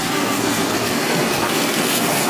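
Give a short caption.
Steady mechanical hum and hiss, like a fan or motor running, with a few faint clicks.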